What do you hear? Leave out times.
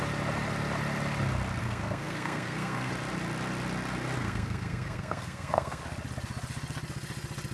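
ATV engine running at low speed.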